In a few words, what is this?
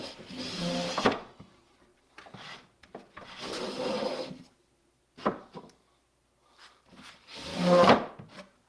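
table saw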